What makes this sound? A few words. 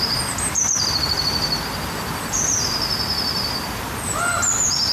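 songbird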